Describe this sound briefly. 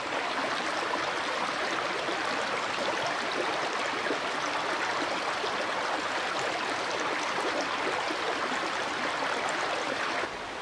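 Steady rushing of running water from a stream.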